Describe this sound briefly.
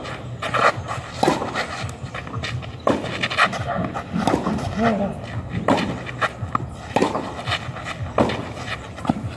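Tennis rally on a clay court.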